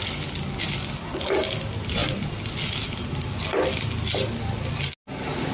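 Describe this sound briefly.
Wooden spatula stirring and tossing cooked rice in a nonstick kadai, over a faint sizzle of ghee, with a few sharp knocks of the spatula against the pan.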